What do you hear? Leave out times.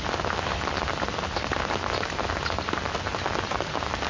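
Heavy rain falling steadily on water and ground, a dense even hiss of many small drop hits.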